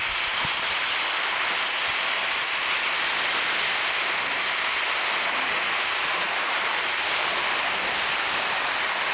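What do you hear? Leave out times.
High-pressure washer spraying water onto trucks: a loud, steady hiss of spray.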